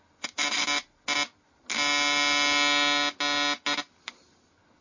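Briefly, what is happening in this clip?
Square-wave tone from an NE555 timer oscillator played through an LM386 amplifier and loudspeaker: a buzzy tone with many overtones.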